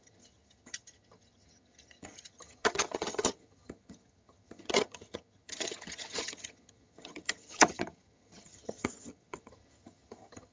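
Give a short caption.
Small plastic bag of F compression connectors crinkling as it is handled, in several short bursts, with sharp clicks and knocks of hand tools and a moulded plastic carrying case being handled and shut.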